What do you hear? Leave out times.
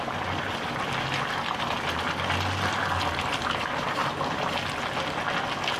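Jackfruit and coconut-milk curry bubbling in a pot, a steady hiss of boiling liquid.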